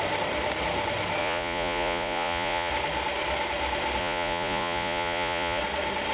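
Radio-controlled scale trucks' engine sound idling steadily, with a steady whine over a low rumble.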